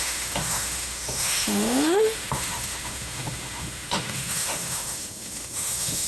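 Steak sizzling on high heat in a cast-iron pan, with a wooden spatula scraping under it as it is lifted and turned. There is one sharp tap against the pan a little past two-thirds of the way through.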